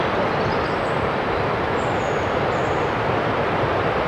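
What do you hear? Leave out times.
Steady rushing of mountain waterfall water.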